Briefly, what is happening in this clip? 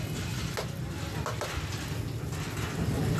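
Metal bowl scooping and scraping rice out of a large aluminium cooking pot, with a few sharp metal-on-metal clinks, over a steady low background hum.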